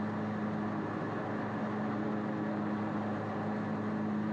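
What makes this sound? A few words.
lawn mower engine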